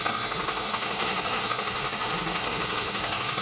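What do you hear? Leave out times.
50-year-old Champion belt-driven air compressor running: an electric motor drives the reciprocating pump in a fast, steady clatter.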